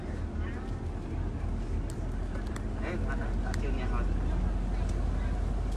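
Low, steady rumble of a bus's engine and road noise heard from inside the cabin while driving, growing a little louder toward the end.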